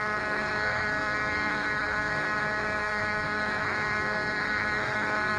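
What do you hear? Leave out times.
Electric motor and pusher propeller of a Bixler foam RC plane whining at a steady pitch, heard from the plane's own onboard camera, over a rushing hiss.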